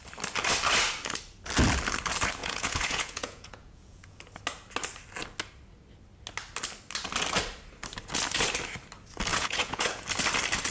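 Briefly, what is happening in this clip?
Close-miked handling of stickers and journal paper.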